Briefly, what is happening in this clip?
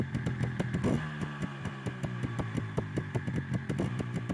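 Yamaha RX 135's single-cylinder two-stroke engine: two short bursts.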